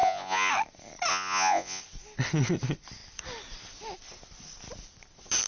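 Infant vocalizing: a few short cooing squeals that slide up and down in pitch, then fainter little sounds, and one short sharp breathy burst near the end.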